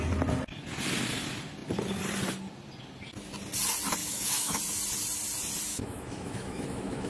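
Hand spray bottle misting water onto cut flowers. One hiss of spray runs from about half a second in for nearly two seconds, and a stronger hiss comes about three and a half seconds in and lasts some two seconds.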